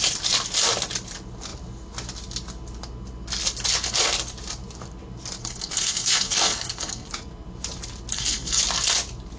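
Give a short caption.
Foil trading-card pack wrappers being torn open and crinkled by hand.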